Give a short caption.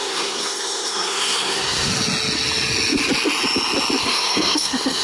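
A steady rushing hiss.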